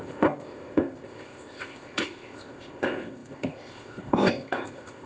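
Scattered sharp clinks and taps, about six in all, among dripping, splashing water.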